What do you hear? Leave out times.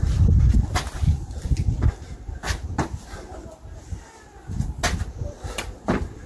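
A person doing burpees with a jump clap.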